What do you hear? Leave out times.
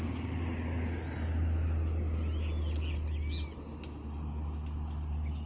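Birds chirping.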